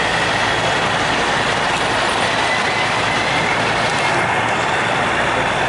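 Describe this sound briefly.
Diesel engines of barges and small boats running together in a steady drone.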